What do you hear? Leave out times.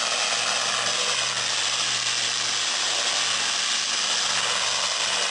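Pressure washer jet spraying onto a bronze car sculpture: a steady hiss of water on metal over the constant hum of the washer's pump motor. The hiss shifts in tone as the lance sweeps across the body.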